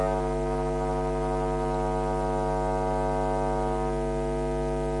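Steady electrical mains hum: a low, unchanging buzz with many evenly spaced overtones. The higher part of the buzz eases slightly just after the start.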